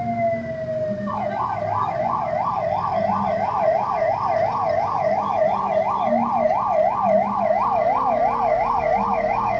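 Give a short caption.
Ambulance siren.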